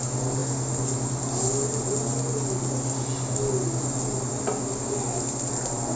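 Minced garlic sizzling gently in oil in a stainless steel pan, stirred with a wooden spoon that now and then clicks against the pan, over the steady low hum of an induction cooktop.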